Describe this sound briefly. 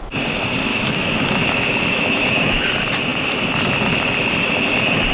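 Breaded trout deep-frying in hot oil in a small backpacking stove pot: a loud sizzle with scattered pops over a steady high whine.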